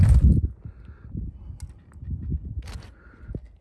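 Wind buffeting the microphone, strongest in the first half-second, then lighter low rumble with a few short clicks and knocks as a steel axe head is handled and turned over on gravel.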